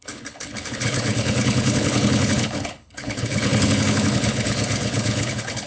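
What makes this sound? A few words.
sewing machine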